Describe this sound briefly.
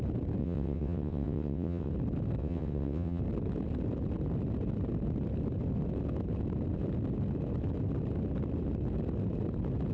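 Mazda MX-5 roadster driven at speed with the top down: steady, loud wind rush buffeting the microphone in the open cockpit, mixed with the car's engine and road noise.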